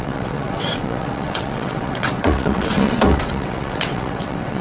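A small bowl is set down on the table: two knocks with a dull thud about a second apart, the second the louder, among a few lighter clicks of chopsticks.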